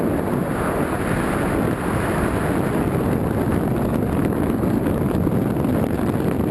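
Loud wind rushing over the camera microphone in tandem skydiving freefall, the pair stabilised under a drogue chute.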